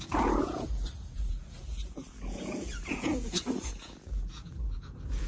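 White Pomeranian puppies barking in small high yaps: one short call about half a second in, then several more between two and four seconds in.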